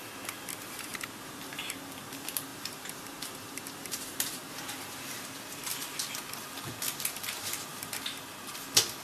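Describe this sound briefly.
Irregular light scratching, clicks and taps of a kitten's claws and paws on a mesh fabric cube.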